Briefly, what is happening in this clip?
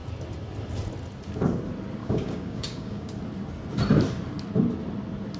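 Sliding doors or gates at a suspension railway station being worked: three pairs of short knocks and rattles over a steady low hum.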